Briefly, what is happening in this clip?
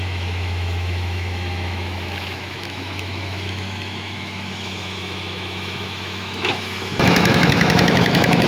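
Hydraulic excavator diesel engine running.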